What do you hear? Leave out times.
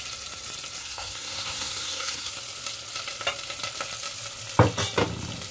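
Sliced onions sizzling in hot oil with mustard and fennel seeds in a pot, a steady hissing fry.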